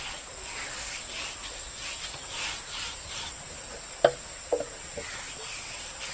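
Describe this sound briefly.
Steady high-pitched chirring of insects.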